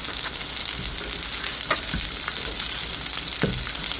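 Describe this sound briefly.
Food frying in oil in a square omelette pan, sizzling, with chopsticks clicking against the pan.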